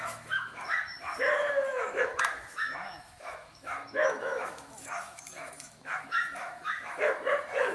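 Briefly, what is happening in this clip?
A dog barking and yipping repeatedly in bursts of short, high calls, with brief pauses between the bursts.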